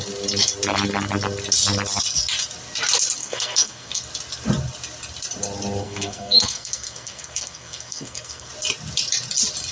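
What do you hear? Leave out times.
Bacon sizzling in a frying pan, with a wooden spatula scraping and tapping the pan as the strips are turned and lifted out.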